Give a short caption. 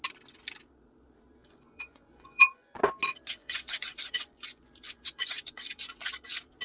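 A metal fork clinking and scraping against a ceramic mixing bowl while stirring a wet, chunky mixture: irregular clicks and bursts of scraping.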